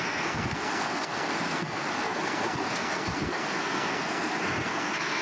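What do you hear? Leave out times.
Shallow rocky river rushing over stones in a steady rush of water.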